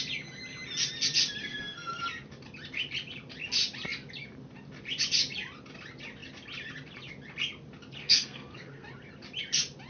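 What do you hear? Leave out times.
Green-cheeked conure grinding its beak.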